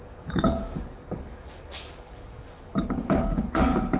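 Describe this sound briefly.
Scattered metallic clinks and knocks as a car's rear wheel is refitted and its wheel nuts and socket are handled.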